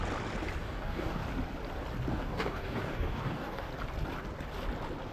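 Sea surf washing and splashing against shoreline rocks, a steady rush with wind on the microphone. It cuts in after a split-second dropout.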